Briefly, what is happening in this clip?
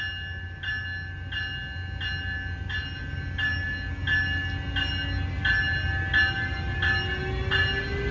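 Amtrak train with a Siemens ACS-64 electric locomotive rolling past with a steady wheel rumble.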